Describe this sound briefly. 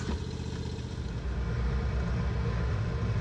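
Snapper Pro 48 commercial mower's engine running steadily, with a few sharp clicks and knocks.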